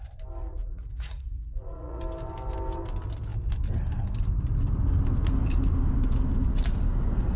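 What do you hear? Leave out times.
A horn sounds in three blasts, long, short and longer.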